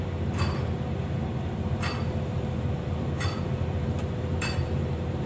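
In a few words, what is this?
metal hammering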